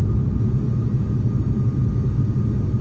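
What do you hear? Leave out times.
Cabin noise inside an ATR 42 twin-turboprop airliner in flight: the steady low drone of its propellers and engines, with a thin constant whine above it.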